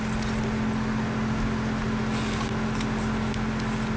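Steady electric hum of a car's fan running with the engine switched off, with a couple of faint clicks around two and a half seconds in.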